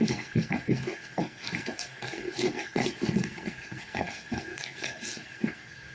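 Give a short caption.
Metal teaspoon stirring kefir with baking soda in a plastic bowl.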